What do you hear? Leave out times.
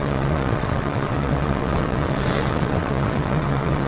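Heavy diesel engines of a Volvo excavator and a Volvo FMX tipper truck running steadily, a constant low hum under a dense rumble.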